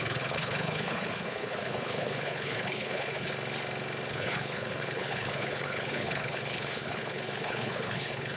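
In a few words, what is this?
concrete mixer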